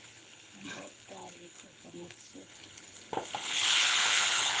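Sliced onions frying in oil in a steel kadai, stirred with a metal spatula. Near the end a liquid is poured in and meets the hot oil with a sudden loud hiss that carries on.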